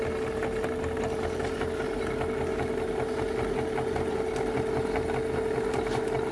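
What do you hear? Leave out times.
Motor-driven meat grinder running steadily, its belt turning the flywheel pulley and auger: a constant hum with a fine rattle.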